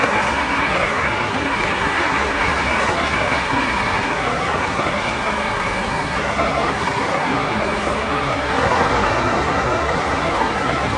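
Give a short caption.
City street traffic.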